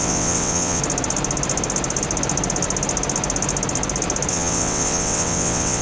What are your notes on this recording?
an air conditioning unit makes a sharp rattle which spreads around among the apartment buildings and can be heard from long distances. there are dozens of such units in the area. their noise competing with crickets, pouring over the silence of summer night.